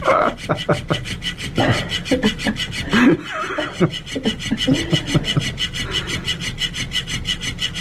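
Electric flopping fish cat toy running, its motor-driven tail flapping against the fabric cat bed in a steady rhythmic rubbing, several strokes a second. A brief louder sound comes a little over two and a half seconds in.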